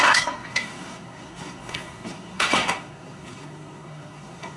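Kitchenware being handled on a counter: a loud clattering scrape just after the start and a sharp clink about two and a half seconds in, as a small glass bowl with a pastry brush and a metal baking tray are set down and moved. A steady low hum runs underneath.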